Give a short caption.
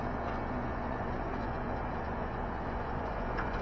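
Outdoor central air-conditioner condenser unit running: a steady fan rush with a constant compressor hum.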